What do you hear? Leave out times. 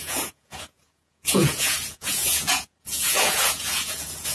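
Long latex modelling balloon being squeezed and twisted by hand: hissy rubbing of the latex in short spells, with a few brief squeaks.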